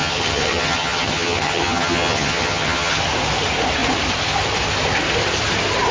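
Indoor rock-wall waterfall fountain, water falling down the rock face into its pool as a steady, even rush.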